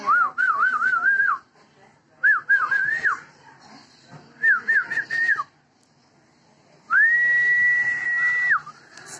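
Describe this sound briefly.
A person whistling: several short warbling phrases of quick up-and-down notes.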